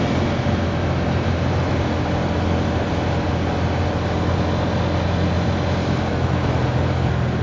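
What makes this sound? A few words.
scooter engine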